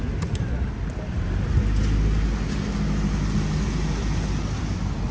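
A car passing on a wet street: its engine hum swells about one and a half seconds in and fades, over a steady hiss of tyres and rain.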